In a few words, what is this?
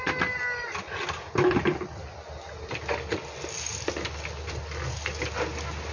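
animal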